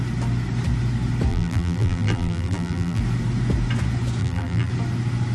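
Spatula stirring shrimp in a frying pan, making irregular clicks and taps, over a steady low hum.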